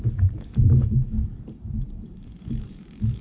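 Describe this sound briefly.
Spinning reel being cranked against a hooked fish on heavy gear.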